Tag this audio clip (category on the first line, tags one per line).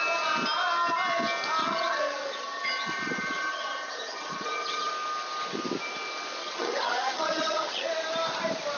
Soundscapes > Urban
america
asuncion
birds
chime
field
guarani
neighborhood
paraguay
recording
south